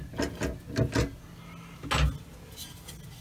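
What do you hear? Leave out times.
Clicks and knocks of the wood lathe's headstock mechanism being worked by hand and the wooden bowl being handled as it is released from the lathe.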